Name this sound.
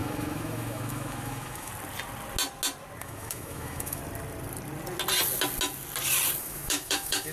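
griddle cooking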